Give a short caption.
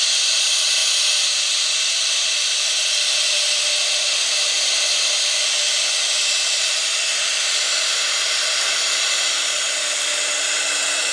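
A 6 kW air-cooled CNC router spindle running at a steady pitch while its V-bit engraves a groove into a wood panel, with a hissing cutting noise.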